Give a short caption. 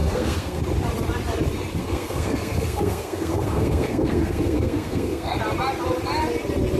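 Wind buffeting the microphone over a steady low rumble from a passenger train standing at the platform, with people talking indistinctly in the background.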